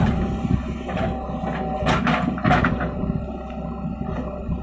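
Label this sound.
backhoe loader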